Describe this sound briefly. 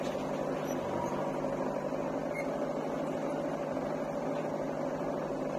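JCB 3DX backhoe loader's diesel engine running steadily at an even pitch.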